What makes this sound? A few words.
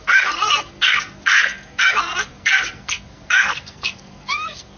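dog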